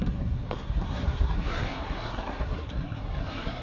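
Figure skate blades carving and scraping across ice in quick footwork, with swells of scraping as the edges bite. A steady low rumble runs underneath.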